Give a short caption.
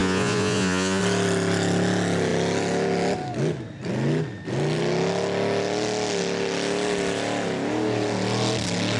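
An off-road vehicle's engine run hard at high revs, its pitch wavering under load.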